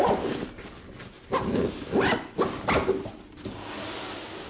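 Zipper of a camera backpack pulled shut in several quick strokes, followed by a softer fabric rustle as the bag is turned around.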